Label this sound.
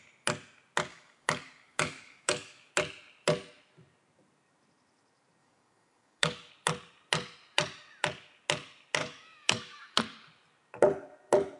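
hammer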